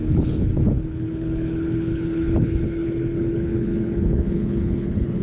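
An engine running at a steady pitch, with wind rumbling on the microphone.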